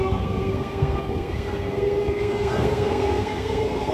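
Suburban local train running: a continuous rumble and rattle of the moving coach, with a steady whine held at several pitches above it.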